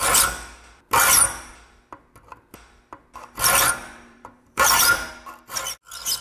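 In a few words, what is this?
file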